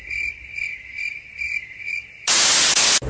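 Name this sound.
beeping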